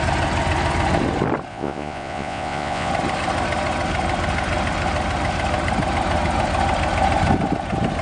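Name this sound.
engine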